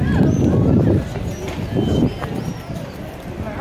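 Street ambience with people's voices close by, with a loud low rumble through about the first second.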